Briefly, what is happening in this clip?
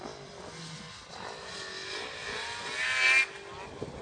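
Several snowmobile engines revving, their pitch rising and falling again and again with the throttle as the sleds climb and turn in deep snow.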